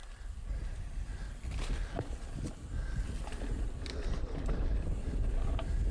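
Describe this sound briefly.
Ibis Mojo HDR650 mountain bike riding fast down a dirt singletrack: a steady low rumble of air and tyres on dirt, with scattered rattles and knocks from the bike over bumps.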